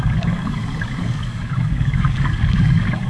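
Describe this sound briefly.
Underwater sound picked up by a camera in its housing.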